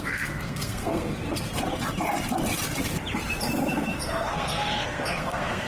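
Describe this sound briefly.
Short harsh animal calls scattered irregularly, with a few sharp knocks.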